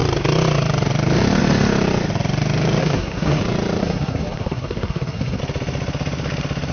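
Trail motorcycle engine running at low speed off-road, rising briefly in revs about one and a half seconds in and then settling back to a steady, pulsing low note.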